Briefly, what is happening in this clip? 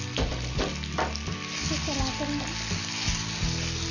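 Moong dal paste sizzling as it fries in hot ghee in a kadhai, stirred with a spatula.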